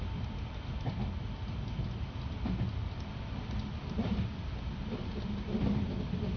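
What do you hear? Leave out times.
Electric commuter train running on the rails, heard from inside the driver's cab.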